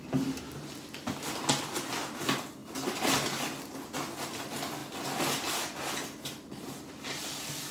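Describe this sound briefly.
Hands rummaging through a cardboard box of beer cans and bottles: cardboard rubbing and scraping.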